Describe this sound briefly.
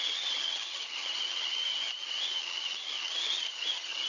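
SRK cold pyro (indoor spark fountain) burning.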